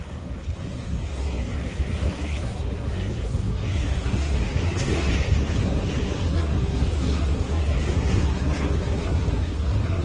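Freight train boxcars rolling past at close range: a steady low rumble of wheels on the rails, growing a little louder about halfway through.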